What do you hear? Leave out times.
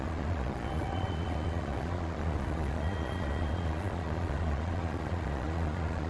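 JR Shikoku 2700 series diesel multiple unit idling at the platform: a steady low diesel rumble.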